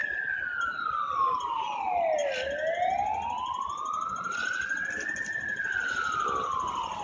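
Emergency siren wailing slowly, its pitch falling, rising and falling again in cycles of about five seconds, with a fainter second siren sweeping at a higher pitch alongside.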